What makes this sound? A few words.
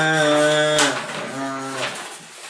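singing voice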